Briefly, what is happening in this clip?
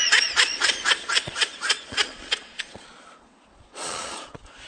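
A man laughing in pulsing bursts.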